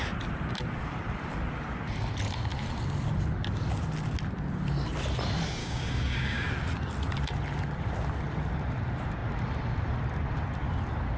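Steady wind rumble on the microphone. Over it come a few sharp clicks from handling a baitcasting rod and reel, and a soft whir in the middle as line pays off the spool during a cast.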